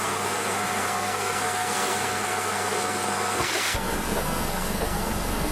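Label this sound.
vacuum cleaner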